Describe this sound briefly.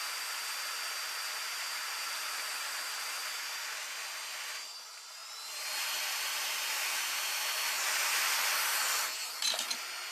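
Hot air rework station blowing steadily over the MOSFETs on a circuit board, with a faint high fan whine.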